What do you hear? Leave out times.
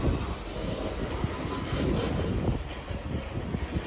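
Loaded coal train's steel gondola cars rolling past at close range: a steady low rumble of wheels on rail with irregular clanks and knocks.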